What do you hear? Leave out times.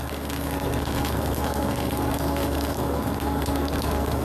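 Boiled rice noodles frying in hot oil in a stainless steel pan: a steady sizzling hiss full of fine crackles, over a steady low hum.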